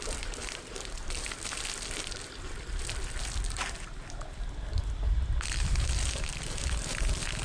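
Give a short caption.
Water being poured by the basketful into a drum to prime a siphon pipe: repeated rushes of splashing and sloshing, with knocks from handling the container and a low rumble underneath.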